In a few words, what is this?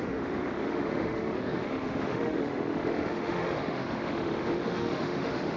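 motorcycle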